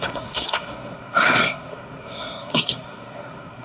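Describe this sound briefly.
Hands handling paper and craft materials at a table.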